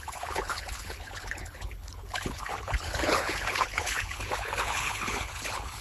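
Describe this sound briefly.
Shallow flowing water rushing and splashing around a tractor's tyres, in uneven surges, with some sloshing as water is scooped for washing.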